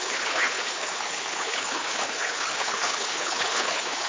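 A small river flowing steadily, with an even rush of water.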